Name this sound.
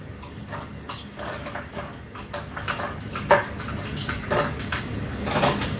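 cocktail shaker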